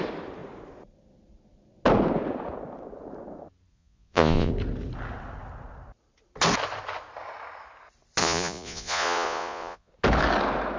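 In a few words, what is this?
bang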